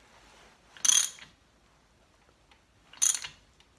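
Ratchet wrench clicking in two short bursts about two seconds apart as a spark plug is turned into a Norton Commando cylinder head: the final quarter turn after the plug bottoms out, crushing its sealing washer.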